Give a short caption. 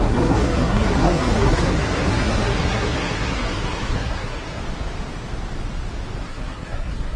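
Sea surf breaking and washing up a sandy beach, with wind rumbling on the microphone.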